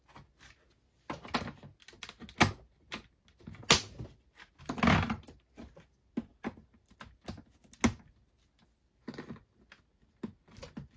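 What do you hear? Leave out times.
Hard plastic parts of a Mattel Jurassic World Legacy Collection Mamenchisaurus toy figure being handled and snapped together: irregular clicks and knocks, a few of them sharper snaps, with brief rubbing between.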